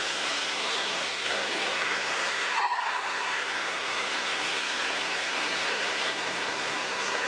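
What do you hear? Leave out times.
Steam locomotive pulling away with a train, steam hissing loudly and steadily from its open cylinder drain cocks, over the rush of a nearby weir.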